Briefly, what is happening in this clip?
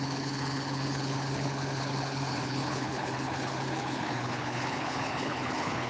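Logging truck engine running under load with logs aboard: a steady low drone that shifts pitch a few times.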